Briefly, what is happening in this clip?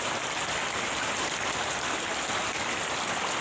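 Steady rain: a dense, even patter of raindrops with a constant hiss.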